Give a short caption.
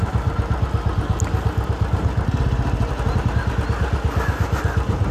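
Motorcycle engine running steadily under way, its exhaust heard as a fast, even beat of low pulses, recorded from the rider's seat.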